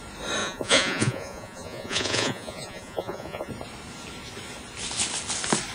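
Ambu Mark IV resuscitator bag and its plastic reservoir bag being squeezed and handled: several short rustling, rushing bursts with small clicks, the longest near the end.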